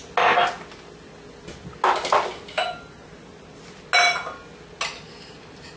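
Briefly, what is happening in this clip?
Kitchen utensils and a measuring cup clinking and knocking against a food processor bowl and the countertop as ingredients are tipped in. There are about nine separate knocks.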